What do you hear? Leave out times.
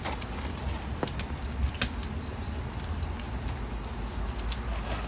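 Scattered light clicks and taps at irregular times over a low steady rumble.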